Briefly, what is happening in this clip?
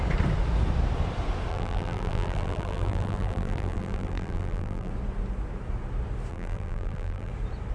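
Freight train's boxcars rolling past on steel wheels.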